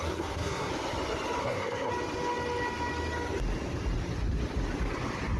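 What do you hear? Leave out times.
Motorcycle engine running as the bike rolls along at low speed, with a faint steady whine over it at times.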